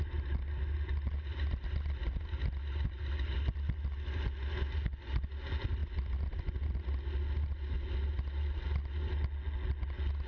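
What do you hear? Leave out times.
Wind buffeting the microphone of a handlebar-mounted camera on a bicycle descending at speed: a steady, loud, low rumble that never lets up.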